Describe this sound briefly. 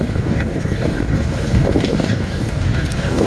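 Wind buffeting the camera microphone as it moves along at speed: a loud, uneven low rumble that rises and falls.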